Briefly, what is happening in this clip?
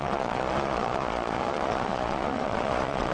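Model freight train rolling past on a layout, a steady rattle of wheels on the rail joints.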